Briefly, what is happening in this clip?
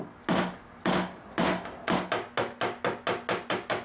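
A wood chisel struck with a hammer, cutting the burnt teak out of a knife handle.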